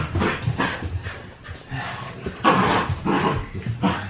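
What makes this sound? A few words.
dog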